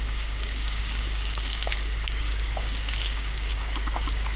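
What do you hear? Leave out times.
A woodpecker drumming in several short rolls of rapid, evenly spaced taps, over the steady rush of a shallow creek.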